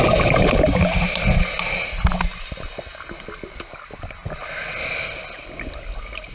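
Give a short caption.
Breathing and bubbling heard through an underwater camera.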